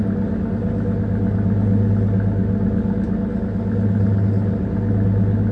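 Small bunker tanker's diesel engine running steadily underway, a constant low, even hum with no change in speed.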